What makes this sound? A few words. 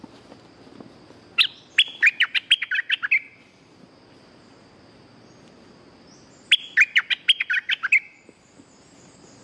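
bulbul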